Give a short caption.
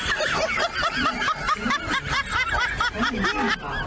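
High-pitched snickering laughter.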